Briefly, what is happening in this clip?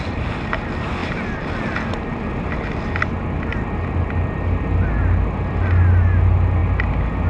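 Wind rumbling on the microphone over faint water lapping.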